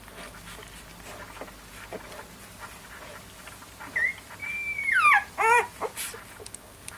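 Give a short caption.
Young Siberian Husky puppy whimpering in its sleep.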